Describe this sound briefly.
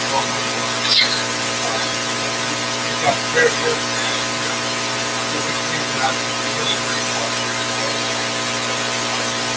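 Steady electrical mains hum with its evenly spaced overtones, with a few faint clicks and rustles over it.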